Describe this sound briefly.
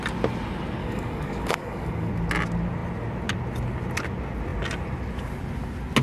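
Scattered sharp plastic clicks and rattles as a steering-column clock spring and its connectors are handled.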